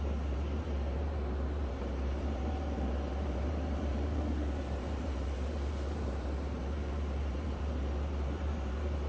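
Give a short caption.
Concrete mixer truck and concrete pump running steadily, a constant low diesel drone, as the mixer discharges grout down its chute into the pump's hopper.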